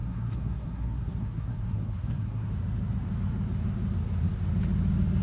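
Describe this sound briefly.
V8 engine of a 1946 Ford pickup hot rod.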